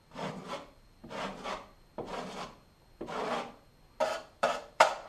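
Metal drywall knife scraping across freshly sprayed wall texture in repeated strokes to knock it down, about one stroke a second, the last three shorter and sharper.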